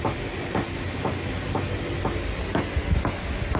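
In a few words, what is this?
metronome click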